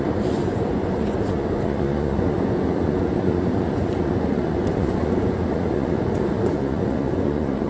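Steady road and engine noise of a car cruising at about 35 mph, heard from inside the cabin. A person's voice briefly sounds near the end.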